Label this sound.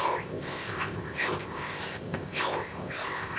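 spoon stirring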